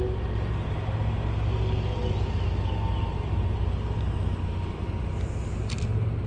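Steady low rumble, with a few faint clicks about five and a half seconds in.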